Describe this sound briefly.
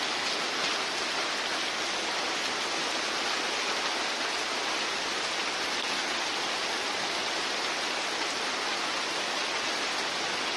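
Heavy rain falling steadily onto river water and moored boats: a continuous, even hiss of rain.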